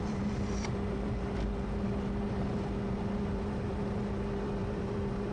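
Steady engine and road noise inside the cabin of a moving car, a continuous drone with a constant low hum.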